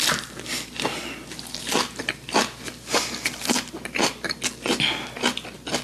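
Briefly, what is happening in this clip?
A man bites into a lettuce wrap of yellowtail sashimi and chews it close to a clip-on microphone.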